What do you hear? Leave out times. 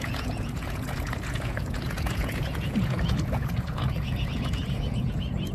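Mute swans and cygnets feeding in shallow water, their bills dabbling and splashing steadily.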